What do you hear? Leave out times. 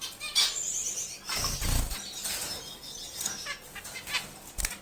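White zebra finches fluttering their wings and moving about a wire cage, with scattered short rustles and clicks from the nest fibres and cage.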